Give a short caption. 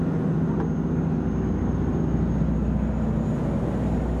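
Fishing boat's engines running steadily at speed, a constant low drone under the rush of the wake and wind. A faint, steady high whine runs through it.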